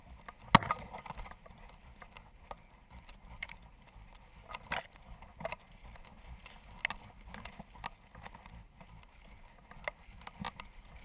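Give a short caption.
A dog running through dry grass and crop stubble, heard from a camera strapped to its back: a rapid run of footfalls with grass swishing past and irregular clicks from the collar and camera mount.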